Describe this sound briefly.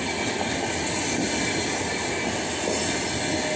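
Passenger coaches rolling past on the rails.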